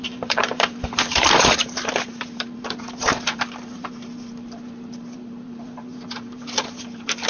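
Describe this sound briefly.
A paper mail envelope being handled and opened, with rustling and small taps on the desk.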